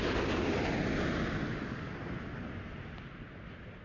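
Space Shuttle Atlantis gliding in unpowered on final approach: a loud rushing of air that is strongest in the first second or so, then fades away.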